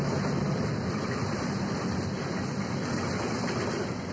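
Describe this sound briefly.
Inside a moving articulated Volvo 7000A city bus: steady engine hum and road noise.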